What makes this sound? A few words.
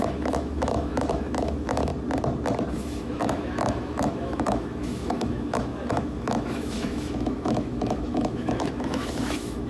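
finger tapping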